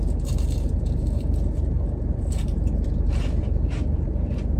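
Chewing a crispy breaded pickle fry, a few faint crunches spread through the chewing, over a steady low hum in the car cabin.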